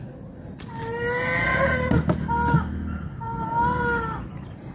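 A chicken calling in three drawn-out, steady-pitched notes: a long one, a short one, then another long one. A few sharp clicks fall between them, the loudest about two seconds in.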